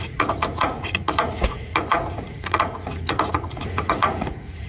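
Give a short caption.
A metal wrench clicking and clinking on bolts as they are worked loose beside the combine's reel-drive sprocket.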